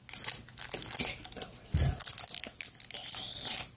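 Thin clear plastic packet being crinkled and torn open by hand: a run of short crackles and rips, the loudest about halfway through.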